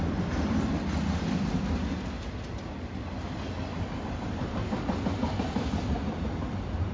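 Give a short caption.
Freight train's autorack cars rolling past close by: a steady rumble of steel wheels on rail with clickety-clack over the joints, swelling louder several times as cars go by.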